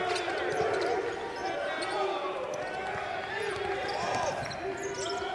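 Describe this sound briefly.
Basketball being dribbled on the hardwood court in live play, amid a steady background of many overlapping voices from players and spectators.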